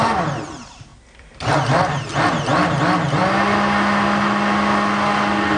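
Immersion blender in a mason jar of oil-and-vinegar dressing: one short pulse, then run continuously from about one and a half seconds in. The motor's pitch wavers at first and holds steady from about three and a half seconds in, as the dressing emulsifies and turns creamy.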